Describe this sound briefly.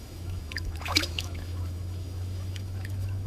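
Light splashing and sloshing as a hooked largemouth bass thrashes at the water's surface and is lifted out by hand.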